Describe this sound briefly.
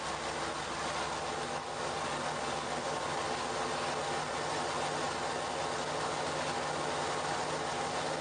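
Freshly rebuilt Ford Motorsport 460 cubic-inch big-block V8 running on an engine dyno at a steady speed.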